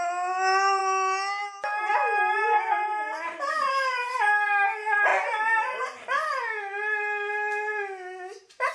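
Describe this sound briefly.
Siberian huskies howling.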